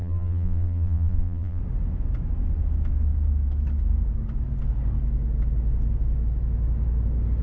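Cab interior of a Scania S500 truck at highway speed: steady diesel engine drone under road noise, the engine note changing about three and a half seconds in.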